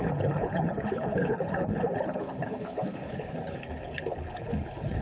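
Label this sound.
underwater bubbles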